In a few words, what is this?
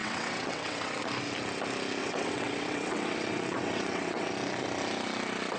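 demolition hammer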